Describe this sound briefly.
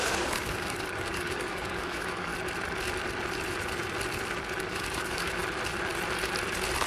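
Bicycle tyres rolling along a paved path, a steady hum with one constant low tone over rushing road noise.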